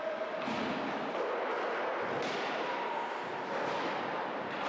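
Ice hockey play in an arena: a steady wash of skates and sticks on the ice, broken by several sharp knocks of sticks, puck and boards.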